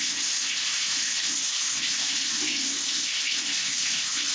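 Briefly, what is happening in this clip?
Water running steadily from a chrome tap in a thin stream, splashing into a ceramic washbasin: an even, unbroken hiss.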